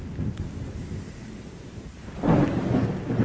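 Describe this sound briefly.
Thunder rumbling over a heavy downpour of rain.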